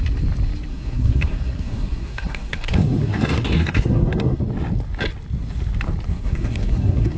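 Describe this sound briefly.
Orbea Rise e-mountain bike riding over a rough trail: a steady low rumble of tyres on dirt and stones, peppered with rattles and knocks from the bike, with wind buffeting the microphone.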